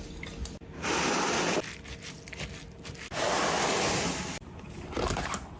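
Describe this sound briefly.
Wet seed dough of chia, sesame and pumpkin seeds being stirred and scraped with a spoon.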